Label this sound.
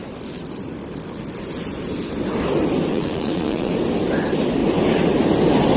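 surf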